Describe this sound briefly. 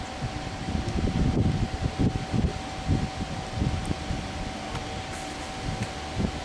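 Wind buffeting the microphone over the low rumble of an approaching CN diesel freight locomotive.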